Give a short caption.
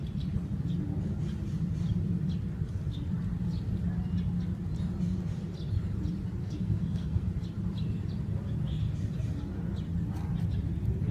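Short, scattered bird chirps over a steady low rumble.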